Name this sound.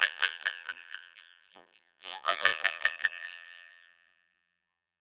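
laughter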